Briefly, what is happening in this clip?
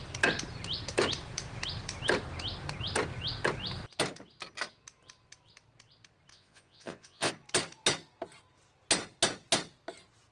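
Food-prep knocks and clicks: a knife striking a wooden cutting board and clinks of metal pots and lids, in several short runs.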